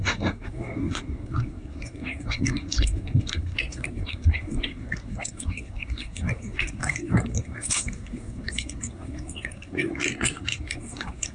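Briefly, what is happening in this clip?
Ragdoll cats licking and smacking at a paste treat squeezed from a tube: quick, irregular wet clicks of tongues and mouths, fairly faint.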